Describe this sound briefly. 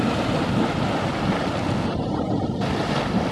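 Steady rushing, churning noise from the Mud Volcano's boiling, steaming mud pot, mixed with wind on the microphone.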